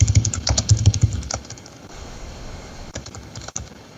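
Typing on a computer keyboard: a quick run of keystrokes, then a brief pause and sparser keystrokes.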